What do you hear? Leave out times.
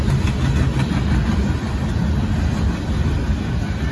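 Freight train of boxcars rolling past at a grade crossing: a steady low rumble of wheels on rail.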